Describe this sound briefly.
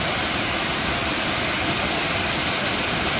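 A massed fireworks fountain display, a tall kambam frame of spark fountains burning together with a loud, steady rushing hiss.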